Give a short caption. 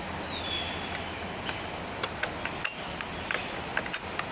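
Irregular sharp clicks and ticks over a steady low background noise.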